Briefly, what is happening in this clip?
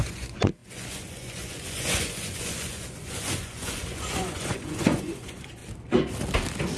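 Kitchen handling clatter and knocks.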